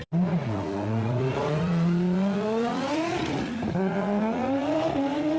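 Audi Sport quattro S1's turbocharged five-cylinder engine accelerating hard, its pitch climbing steeply, dropping at a gear change about four seconds in, then climbing again. A brief break in the sound comes just after the start.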